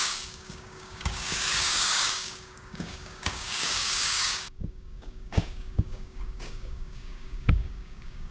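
Three long scraping strokes, each a bit over a second. Then a few scattered light knocks, and a single sharp bang at the end.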